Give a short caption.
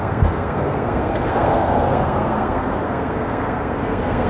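Outdoor city ambience.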